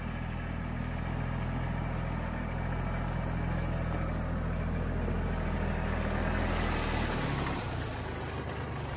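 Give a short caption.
Kubota compact tractor's diesel engine running steadily as the tractor drives along a woodland trail, dragging a rear box blade through leaves and debris.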